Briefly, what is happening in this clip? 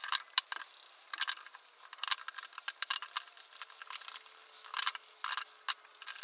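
Hand sanding of a wooden block.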